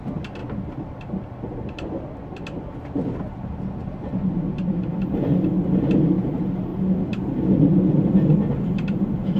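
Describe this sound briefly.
JR Central Series 383 tilting electric train running along the line, heard from inside its front cab.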